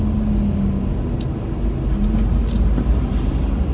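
Low steady rumble of road traffic and idling engines heard from inside a car stopped at a red light, with a low engine hum that fades and returns and a couple of faint clicks.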